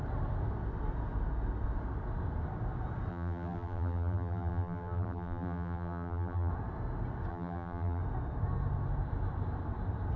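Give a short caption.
Car driving in city traffic, heard from inside: a steady low engine and road noise.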